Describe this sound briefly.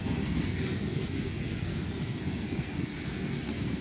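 Freight cars of a mixed freight train (boxcars, covered hoppers, tank cars) rolling past close by.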